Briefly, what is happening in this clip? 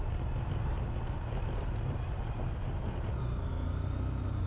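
Motor-vehicle traffic: engines running with a steady low rumble and road noise.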